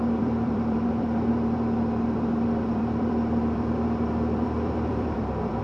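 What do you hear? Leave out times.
Light sport airplane's piston engine and propeller running steadily during a climb, heard from inside the cockpit as a loud, even drone.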